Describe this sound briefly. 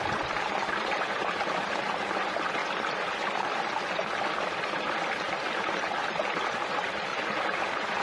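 Small spring-fed creek trickling and splashing over rocks in a steady, even babble.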